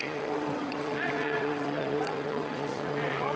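Footballers' shouts and calls during a passing drill, with a few sharp ball strikes, over a steady low mechanical hum.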